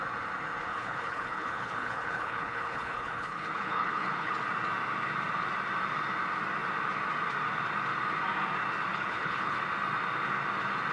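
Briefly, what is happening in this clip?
HO-scale model passenger train running along the track: a steady mechanical whir of small motors and metal wheels on the rails.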